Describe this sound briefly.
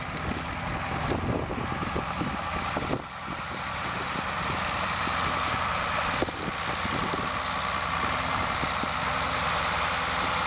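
A 1986 Case 3594 tractor's six-cylinder 8.3-litre turbo diesel engine running steadily as the tractor drives.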